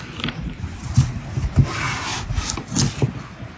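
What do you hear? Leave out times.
Food-preparation handling noises: irregular light knocks and clicks of wood and utensils.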